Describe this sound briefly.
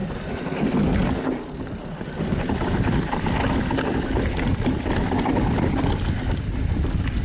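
Giant Reign full-suspension mountain bike riding down a dry dirt trail: tyres rolling over loose dirt and rocks with a steady low rumble, frequent clicks and rattles from the bike over bumps, and wind buffeting the microphone.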